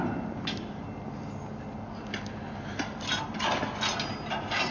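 Diesel freight locomotive idling with a steady low hum, overlaid by scattered metallic clicks and knocks, several of them close together about three and a half seconds in.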